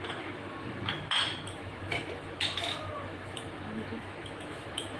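A few sharp metallic clinks of kitchen utensils and dishes, the loudest about a second in, then two more, with softer clicks near the end.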